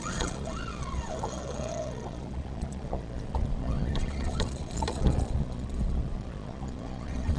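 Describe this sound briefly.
Water lapping and splashing against a fishing kayak's hull with wind on the microphone, and scattered light knocks and clicks.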